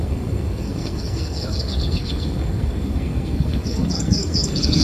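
A small songbird singing faintly over near-silent woodland: a quick trilled phrase of rapid high chirps about half a second in, and another starting near the end.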